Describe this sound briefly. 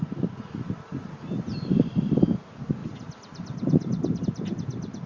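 Honeybees buzzing around an open hive, the buzz swelling and fading irregularly as individual bees fly close past the microphone.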